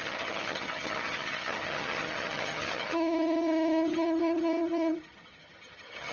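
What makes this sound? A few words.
rail cart horn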